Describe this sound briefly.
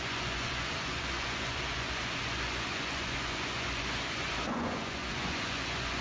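Loud, steady noise of industrial plant machinery at a furnace-loading cell, with five brief sounds that drop quickly in pitch.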